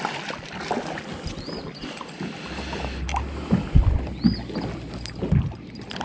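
Light, irregular knocks and clicks of fishing tackle and boat handling as a small bass is reeled up to a bass boat.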